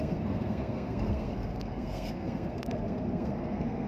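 Steady road and engine noise of a car cruising at about 80 km/h on smooth new asphalt, heard from inside the cabin. A sharp click sounds about three-quarters of the way through.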